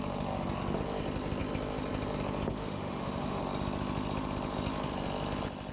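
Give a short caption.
Stihl chainsaw running and cutting wood.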